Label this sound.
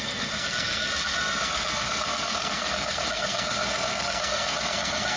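lawn mower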